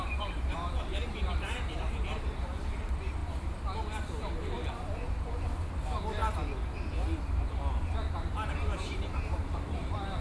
Sitting in the Park, Birds singing, Traffic Sound, A group of people chatting and rest